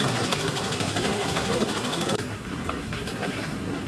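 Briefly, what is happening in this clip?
Underground railway station ambience.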